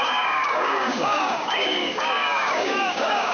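A crowd of mikoshi bearers shouting the rhythmic "wasshoi, wasshoi" chant in unison as they carry a portable shrine. A high steady whistle sounds in short double blasts about every two seconds over the chant.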